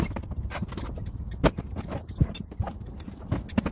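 Irregular metal clanks, knocks and rattles from an electric oven's sheet-metal casing and back panel being handled and pulled apart, with a short high metallic ping about two-thirds of the way in.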